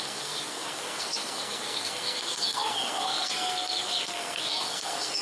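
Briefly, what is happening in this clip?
Small birds chirping and twittering in the background.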